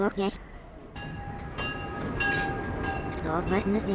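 Commuter train arriving at a station: a rumble with a steady high-pitched tone held over it for about two seconds.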